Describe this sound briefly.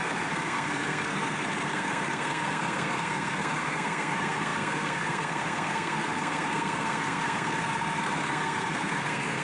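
Tow truck engine idling steadily.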